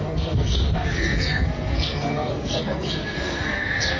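Open-air street ambience: a murmur of passers-by talking, with small birds chirping over and over in short high notes. Low rumbling and a few knocks come between about half a second and two seconds in.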